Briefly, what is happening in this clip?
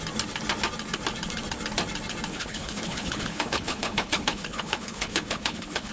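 Mechanical power hammer running, its ram striking hot steel in rapid, repeated blows over a steady machine drone while a hammer head is forged.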